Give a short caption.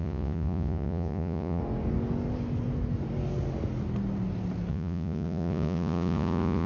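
Jet airliner's engines in reverse thrust during the landing rollout.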